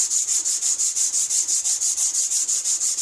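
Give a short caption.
Combination waterstone rubbed back and forth by hand on a sheet of abrasive paper.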